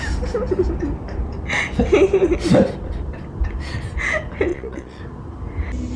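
Soft, embarrassed human laughter: a few short chuckles, spread over the first half or so.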